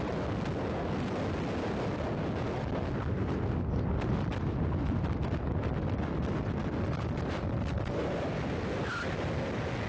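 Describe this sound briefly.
Steady, heavy wind rush on the microphone of a motorcycle-mounted camera at highway speed, with the Royal Enfield Thunderbird 500's air-cooled single-cylinder engine running underneath.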